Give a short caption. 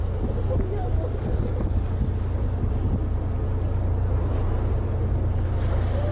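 Steady low rumble of a small fishing boat's engine with wind buffeting the microphone and the sea washing by.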